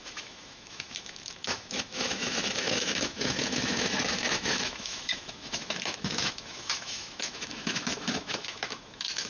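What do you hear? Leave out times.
A cardboard parcel being opened and unpacked by hand: the box and its packing crinkling and rustling.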